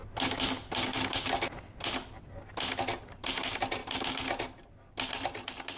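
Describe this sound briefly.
Fast typing on a red manual typewriter: quick bursts of key strikes separated by short pauses.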